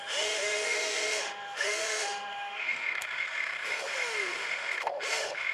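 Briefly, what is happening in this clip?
RC excavator's electric motors whining as the boom, arm and swing move.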